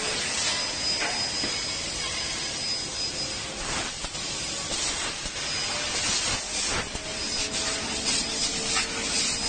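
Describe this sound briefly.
3 kW fiber laser tube-cutting machine running: a steady hiss.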